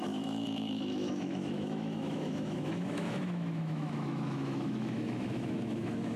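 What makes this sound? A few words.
race car engine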